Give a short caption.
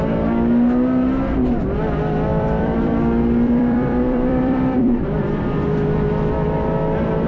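Rally car engine heard from inside the cabin, accelerating hard through the gears.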